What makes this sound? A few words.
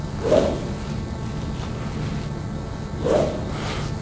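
golf club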